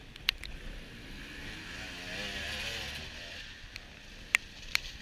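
Distant enduro motorcycle engines revving, the pitch wavering up and down around the middle, with a few sharp clicks about half a second in and near the end.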